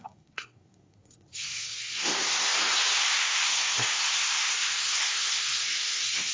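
Bordeaux red wine poured onto a hot teppanyaki griddle beside seared beef, flash-boiling with a loud, steady sizzling hiss as it flambés. The hiss starts suddenly after a couple of light clicks and cuts off shortly before the end.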